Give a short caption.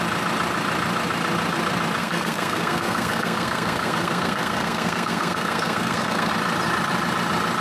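Off-road 4x4's engine idling steadily as the vehicle creeps down a steep mud slope.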